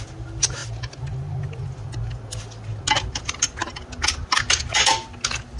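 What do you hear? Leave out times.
Scattered light metallic clicks and taps of a flathead screwdriver working on the old front wheel bearing to pry its pieces out.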